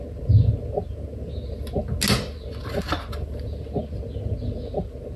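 A small precision screwdriver prying at the plastic housing of a Knog PWR battery pack to release its clips, with one sharp plastic snap a little over two seconds in. Faint light ticks come about once a second.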